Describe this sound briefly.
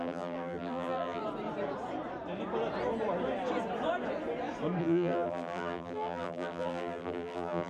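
Many people talking at once: steady overlapping chatter of a crowd, with no one voice standing out.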